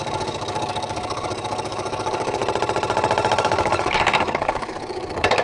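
Scroll saw running and cutting wood, its blade reciprocating in a fast, steady buzz. It grows louder toward the end, with two short louder rattling stretches typical of blade chatter when the workpiece is not held down firmly.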